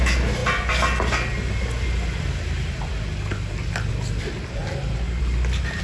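Dogs eating raw chicken meat and bone: scattered wet clicks and crunches of chewing, a cluster of them about half a second in, over a steady low rumble.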